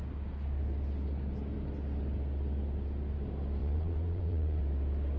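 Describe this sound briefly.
A loud, steady low mechanical drone, engine-like, with a few faint steady tones above it.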